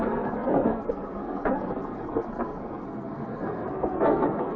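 Goods train of loaded wagons moving off slowly: a steady rumble of wheels on rail with a few knocks, swelling about a second in and again near the end.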